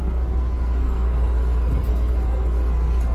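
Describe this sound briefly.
Low, steady hum of the DMV93 dual-mode vehicle's engine.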